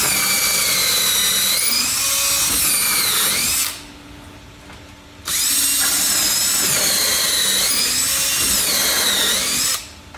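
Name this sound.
drill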